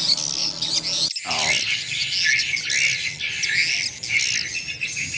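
Recorded swiftlet calls playing through a swiftlet house's tweeter speakers: continuous high twittering chirps. A low steady hum sits under them and cuts off about a second in.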